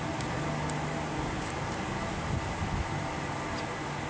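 A steady low hum and hiss of background noise, with a few faint clicks and a soft low bump as the phone and its metal battery cover are handled.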